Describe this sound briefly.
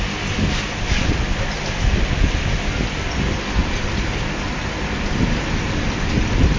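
Steady bubbling and splashing of aquarium aeration, with a low rumble underneath.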